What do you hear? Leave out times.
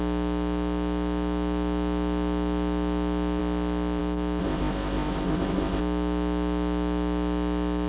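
Steady electrical mains hum with a buzzy stack of overtones, unchanging throughout, over faint tape hiss.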